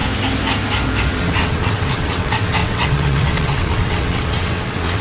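Dog panting rapidly, with frequent small sharp clicks throughout, the sound of puppies eating dry kibble from bowls.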